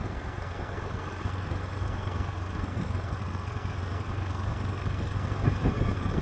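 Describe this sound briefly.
Yamaha Serow dual-sport motorcycle's single-cylinder four-stroke engine running steadily under way.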